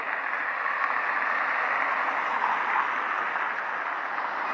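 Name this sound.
road traffic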